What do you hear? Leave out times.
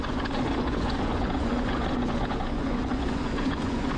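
Mountain bike rolling fast down a dirt trail.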